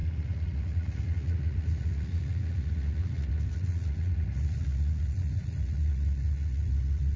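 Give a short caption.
Car engine idling steadily nearby, a constant low rumble.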